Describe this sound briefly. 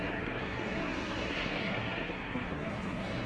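Go-kart being driven hard around a track, heard from a camera on the kart.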